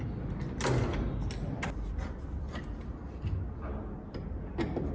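Irregular clicks and light knocks of a door lock and handle set being pressed into place and screwed onto a metal door frame, the loudest knock about half a second in.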